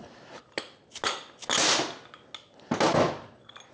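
Hand tools and metal parts being handled on the workbench: a few sharp clicks about a second in, then two short scraping rustles, the louder one about two seconds in and another near three seconds.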